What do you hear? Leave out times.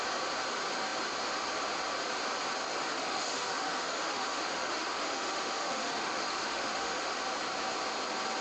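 Fire engines running steadily to drive their pumps for the hose streams: loud, even engine noise with a few constant whining tones over it.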